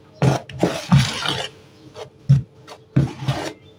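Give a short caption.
A small metal whisk stirring dry flour mix in a plastic bowl: irregular scraping strokes with short pauses between them.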